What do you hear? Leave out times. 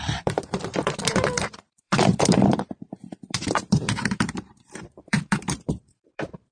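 Plastic toy animal figurines being handled and knocked against a wooden tabletop.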